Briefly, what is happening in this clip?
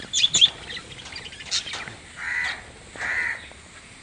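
Budgerigars calling.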